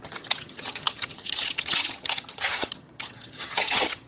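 Foil trading-card pack wrapper crinkling in the hands, with a run of crackly bursts, then torn open in a loud rip near the end.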